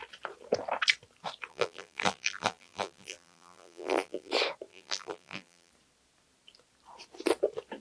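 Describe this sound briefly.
Close-miked chewing and biting of kimchi and egg rice, with crunchy kimchi and dense clusters of wet clicks and crunches.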